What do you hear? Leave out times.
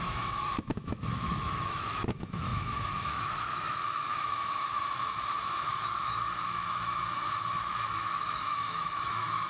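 Fireworks display: a continuous shrill whistling from many whistling fireworks going up together.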